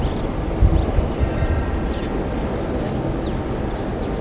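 Outdoor background noise: a steady low rumble with a few faint, short bird chirps and a brief faint whistle-like tone about halfway through.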